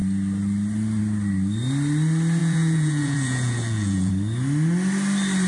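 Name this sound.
4x4 engine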